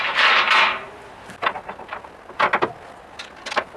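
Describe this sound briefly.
Cordless drill boring into steel.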